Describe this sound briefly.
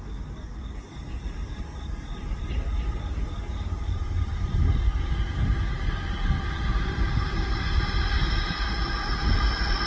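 A Norfolk Southern diesel locomotive leading a coal train approaches.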